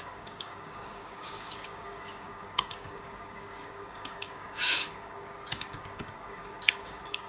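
Irregular computer mouse and keyboard clicks while working in CAD software, with one brief rushing sound about halfway through.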